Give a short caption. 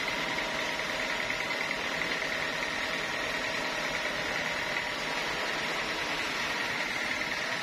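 Band sawmill running steadily as it saws a teak log, with a constant machine drone and a tone near the top.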